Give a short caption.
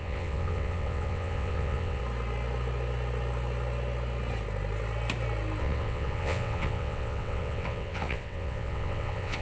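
JCB 3DX backhoe loader's diesel engine running steadily as the machine moves a bucket load of logs and stones.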